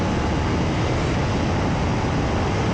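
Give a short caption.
Motorcycle riding at speed.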